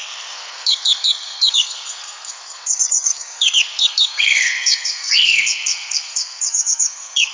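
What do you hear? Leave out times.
Songbird calling: quick runs of high, rapid falling notes repeated throughout.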